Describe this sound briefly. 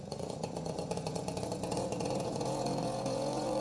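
KTM motorcycle engine running just after a cold start.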